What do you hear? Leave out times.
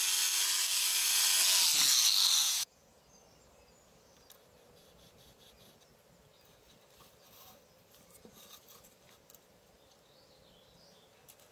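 Corded electric jigsaw running steadily as its blade cuts a curve through a plywood sheet, a mix of motor whine and blade rasp.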